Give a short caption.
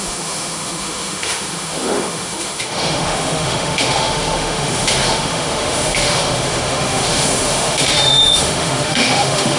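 Metal spatula stirring and scraping chicken in green masala around a steel karahi, clinking repeatedly against the pan over the sizzle and bubbling of the cooking sauce.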